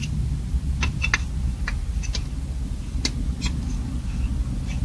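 A dozen or so faint, irregular clicks and taps of small plastic parts as a DJI Pocket 2 pocket camera is handled and pushed into its case, over a low steady rumble.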